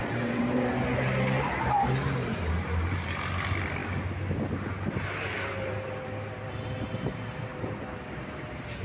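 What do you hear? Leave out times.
Road traffic: motor-vehicle engines passing.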